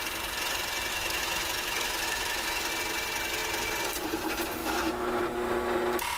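Drill press running steadily with a large Forstner bit boring into a wood panel; its tone changes for about two seconds midway through.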